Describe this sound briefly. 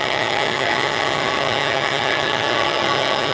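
Router spindle on a small 3040 CNC machine running at high speed while milling birch plywood: a steady high whine over dense rushing noise. It begins and ends abruptly.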